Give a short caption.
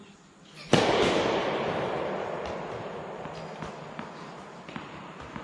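A tennis ball bouncing on the court a few times.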